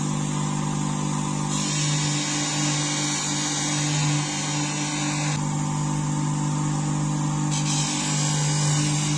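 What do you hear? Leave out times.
Bench grinder motor running with a steady hum as a hook knife's curved blade is honed on its spinning felt wheel charged with abrasive paste.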